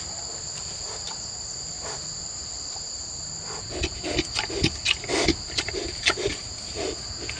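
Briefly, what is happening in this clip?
Forest insects droning steadily in two even, high tones.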